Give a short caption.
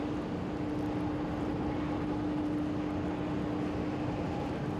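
A large ro-ro car ferry's engines running with a steady low hum while the ship comes in to berth. Constant wind noise rushes over the hum.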